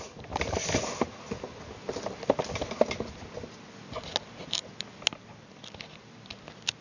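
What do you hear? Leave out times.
Irregular rustling, crinkling and sharp clicks of plastic cling wrap and painter's masking tape being handled on a model airplane fuselage, coming in short bunches with pauses between.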